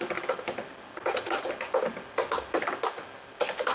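Typing on a computer keyboard: quick runs of key clicks broken by a couple of short pauses.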